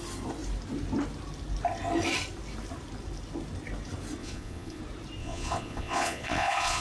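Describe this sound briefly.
Plastic spatula scraping and knocking against a nonstick frying pan as fried sardines are lifted out onto a plate: a few separate scrapes and knocks.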